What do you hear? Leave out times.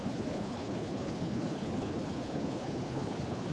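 Steady rush of a small waterfall pouring down a rocky bank.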